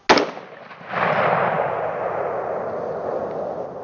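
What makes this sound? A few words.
rifle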